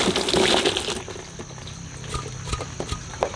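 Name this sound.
water pouring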